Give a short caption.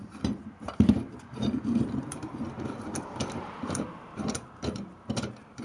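Steel C-clamp being set on a brake caliper and its screw cranked down to press the new piston into the bore.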